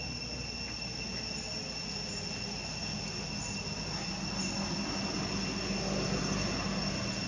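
A steady high-pitched insect drone under a low engine rumble that grows a little louder about halfway through.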